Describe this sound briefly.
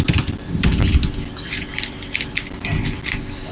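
Typing on a computer keyboard: scattered keystrokes in short runs, with pauses between them.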